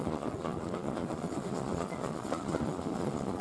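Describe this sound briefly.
Steam-hauled passenger train running, heard from a carriage window: a steady rumble with the clatter of the coaches' wheels over the track, unbroken throughout.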